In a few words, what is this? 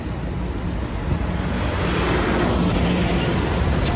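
passenger train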